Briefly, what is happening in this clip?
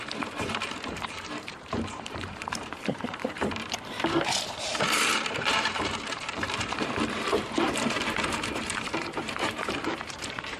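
Goats eating beans off a tabletop close to the microphone: muzzles and lips nosing and picking up the beans, chewing, and many small clicks and knocks as the beans and their mouths hit the table surface.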